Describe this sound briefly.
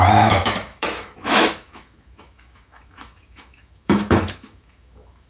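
Metal chopsticks clinking and scraping against a stainless steel bowl, with irregular clatters and knocks of the bowl being handled.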